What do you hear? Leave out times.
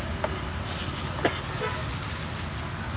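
Cleaver chopping meat on a chopping board.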